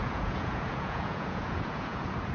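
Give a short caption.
City street traffic noise with passing cars, and a large block of ice scraping over stone paving tiles as it is pushed along.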